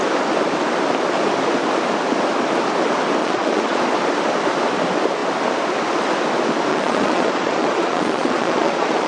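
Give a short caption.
Steady rush of running water, even and unbroken.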